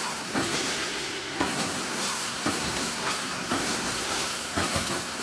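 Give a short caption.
Automatic welded wire mesh welding machine running: a steady, regular clatter of its welding and feeding strokes over a continuous hiss.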